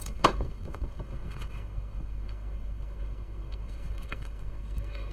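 Light handling of paper and cardstock pieces with a few soft clicks and taps, the sharpest one under half a second in, over a steady low hum.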